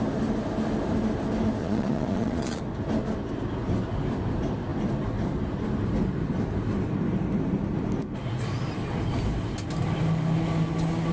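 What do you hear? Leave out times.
Historic tram running along street track, heard from on board.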